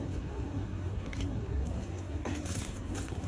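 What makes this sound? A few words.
card pack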